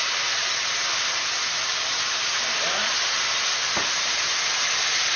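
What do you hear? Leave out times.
White wine (Pinot Grigio) hissing and sizzling steadily as it boils off in a hot sauté pan, deglazing the chicken drippings and shallots.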